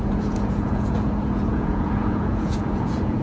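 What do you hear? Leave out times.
Steady low background hum and rumble, with a few faint soft ticks as a card is set down on a table.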